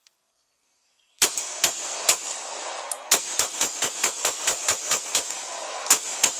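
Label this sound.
pistol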